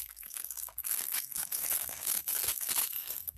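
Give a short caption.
Clear plastic packaging bag crinkling in irregular bursts as it is handled and opened to get at the figure pieces inside.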